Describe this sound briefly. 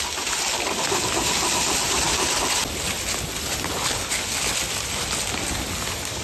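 Goats browsing in grass and brush, with rustling, soft crackles and twig snaps as they tear at the vegetation.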